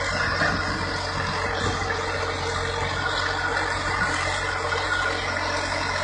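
Tractor's diesel engine running steadily, with a low hum and no changes in speed.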